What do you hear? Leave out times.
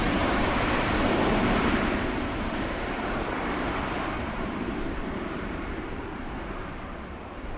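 Jet airliner taking off and climbing away.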